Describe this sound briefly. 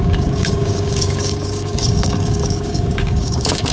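A landing net with a fish being swung into a small boat, with many quick rattles and clicks. Underneath is a steady hum from the boat's outboard motor running.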